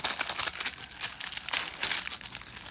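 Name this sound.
plastic bag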